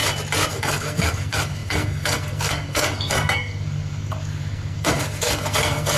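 Soft spinach sponge cake being grated on a stainless steel box grater, a rasping stroke about three times a second. The strokes pause for about a second and a half about three seconds in, then start again.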